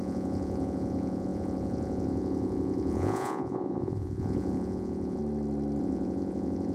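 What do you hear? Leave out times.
Naturally aspirated 1994 Toyota Supra straight-six (2JZ-GE) heard through its loud 3-inch cat-back exhaust.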